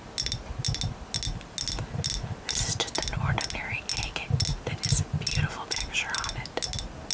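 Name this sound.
fingernail tapping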